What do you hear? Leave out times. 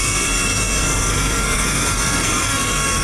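Ultrasonic water-flow system running: a steady electric hum made of many high-pitched tones, with a faint noisy floor beneath.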